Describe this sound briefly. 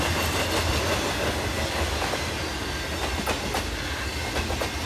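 Freight train cars rolling past, a steady rumble with the wheels clacking over rail joints.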